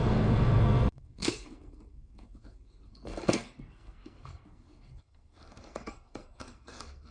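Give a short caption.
A pocket photo printer's motor hums steadily as it pushes out a print.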